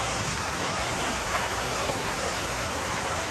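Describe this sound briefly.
Shallow, clear spring-fed stream babbling steadily as it runs over stones and washes around stepping stones.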